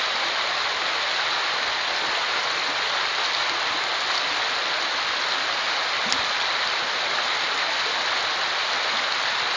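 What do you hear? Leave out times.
Steady rushing, water-like background noise.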